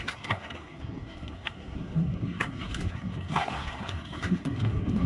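Water splashing and sloshing, with many short, sharp splashes over a low rumble.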